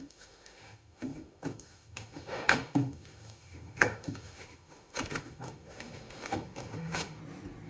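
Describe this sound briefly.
Thick, glossy slime being poked and squeezed by hand in a plastic tub, making irregular sticky clicks and pops.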